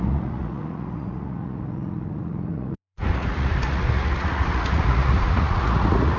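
Road traffic heard from a bicycle: a vehicle engine's steady hum, then, after a cut a little over two and a half seconds in, a louder, even rush of road and wind noise.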